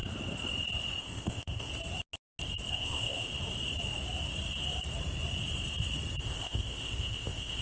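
A night chorus of crickets chirring steadily in two high-pitched layers. The sound cuts out for a moment a little after two seconds.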